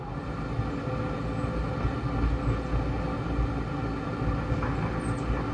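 Gas pack furnace's draft induction fan motor spinning up and running, a steady mechanical hum with several tones that grows gradually louder. It carries the odd noise from the exhaust port that the owner suspects is a fault in the draft inducer fan, perhaps corroded blades.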